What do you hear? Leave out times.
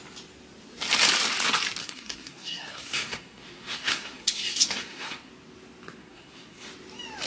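Kittens mewing: three short, high-pitched mews that each fall in pitch.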